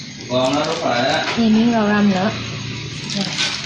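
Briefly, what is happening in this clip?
Thin plastic food-prep gloves crinkling and rustling as hands toss shredded chicken salad with herbs in a stainless steel bowl.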